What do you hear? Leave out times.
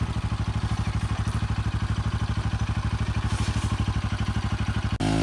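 Motorcycle engine running at low revs with an even pulse. It is revved up just as the rider works it up a rocky dirt track.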